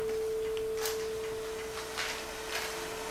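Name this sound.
vibraphone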